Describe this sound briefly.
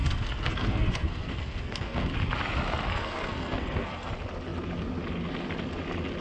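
Rocky Mountain Slayer mountain bike riding down a dirt trail: tyres running over rough ground, with knocks and rattles from the bike and wind buffeting the camera microphone.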